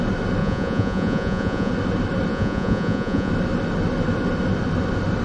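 Steady fan noise with a faint high whine, from the camper's air conditioner and the cooling fans of a portable power station while it charges.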